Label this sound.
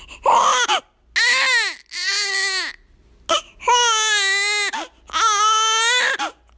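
baby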